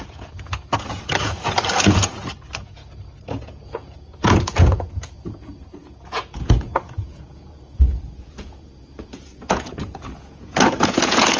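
Plastic bags rustling and items knocking against refrigerator shelves while things are cleared out of it, with a few dull thunks in the middle. Near the end comes a longer rustle as rubbish is pushed into a plastic-lined kitchen bin.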